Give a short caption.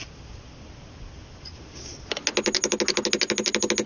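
Animal bone being scraped and ground with a hand-held stone against a rough stone slab to shape it. It starts with a fast run of rasping strokes.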